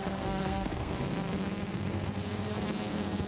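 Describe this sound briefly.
Quadcopter drone's electric motors and propellers running steadily, a loud drone whose pitch wavers slightly as the aircraft manoeuvres, with some wind noise.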